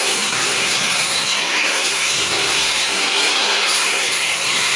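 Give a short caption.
Table saw ripping a 2x6 lengthwise into a 1-inch strip. The blade runs through the cut steadily, with a slightly wavering pitch as the board is fed past it.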